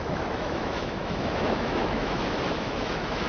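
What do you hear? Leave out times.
Steady rush of wind and sea past a warship's deck as she goes ahead at full speed, with a low rumble underneath.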